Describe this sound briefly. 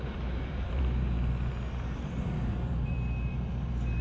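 Kubota SVL90-2 compact track loader's diesel engine working under load as it back-blades topsoil, rising and easing as the machine pushes and reverses, with its backup alarm beeping in a steady high tone for much of the time.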